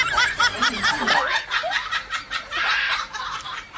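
A person laughing in quick, high-pitched bursts, about five a second, that break off about one and a half seconds in; fainter noise follows.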